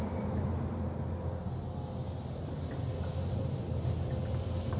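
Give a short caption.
Hyundai crawler excavator's diesel engine running steadily.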